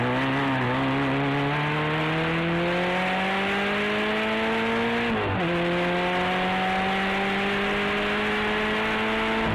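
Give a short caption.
Renault Clio 1.8 16V's four-cylinder engine heard onboard at full track pace. It revs up through the gears, with long climbs in pitch, and drops sharply at each gear change or lift for a corner.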